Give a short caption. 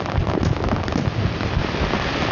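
Aerial fireworks display.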